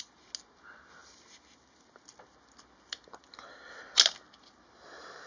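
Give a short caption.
Metal pick scraping and clicking in a motorcycle engine's exhaust port as the old header gasket is prised out: a scatter of sharp clicks and short scratches.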